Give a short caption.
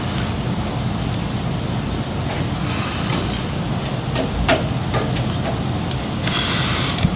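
Steady low rumble of background room noise.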